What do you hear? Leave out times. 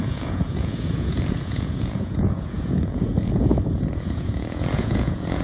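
The single-cylinder two-stroke DA 60 gas engine of a large RC aerobatic plane running at low throttle as the plane lands and rolls along the ground, mixed with heavy wind buffeting on the microphone.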